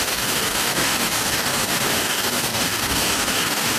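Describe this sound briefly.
A waterfall's water falling and splashing in a steady, even rush that does not change.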